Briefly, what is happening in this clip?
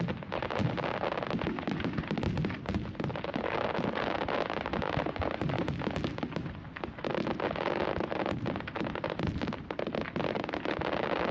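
Large aerial fireworks display: a continuous barrage of shells bursting in quick succession, sharp bangs over steady crackling.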